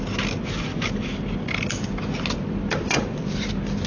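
Scissors cutting construction paper in a few separate snips, with paper rustling. A sharp click about three seconds in is the loudest sound.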